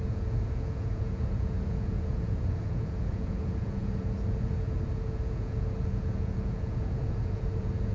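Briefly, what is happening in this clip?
Steady cabin noise of an Airbus A320neo standing still on the ground with its engines idling, heard from inside the cabin: an even low rumble with a steady hum.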